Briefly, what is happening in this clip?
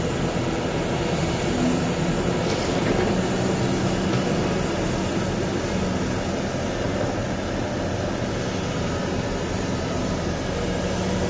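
Large diesel engines of a Volvo EC950E mining excavator and an XCMG XDE150 haul truck running with a steady drone as the excavator works a loading cycle.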